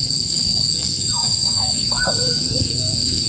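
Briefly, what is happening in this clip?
Insects shrilling in a steady high two-tone drone over a low continuous rumble.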